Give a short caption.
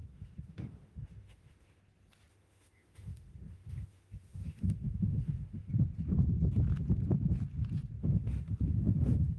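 Wind buffeting the microphone.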